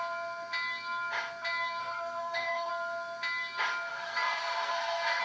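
ESU LokSound sound decoder in an HO scale Canadian Pacific H1b Hudson model playing its steam locomotive sounds as the model runs slowly. Slow exhaust chuffs every second or two and steam hiss sound over a steady ringing tone.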